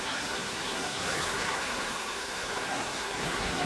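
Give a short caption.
African elephants wading and swimming in a dam.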